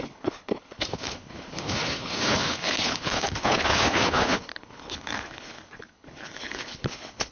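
Rustling and rubbing on the phone's microphone as the phone is handled and moved, lasting a few seconds, then three sharp knocks near the end.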